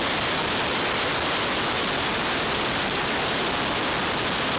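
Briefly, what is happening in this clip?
Loud, steady wind rush on the microphone of a motorcycle moving at road speed. It is an even hiss with no clear engine note coming through.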